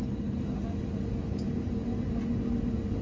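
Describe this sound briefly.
Steady airliner cabin noise while taxiing: a low rumble from the engines and the rolling aircraft, with a constant hum.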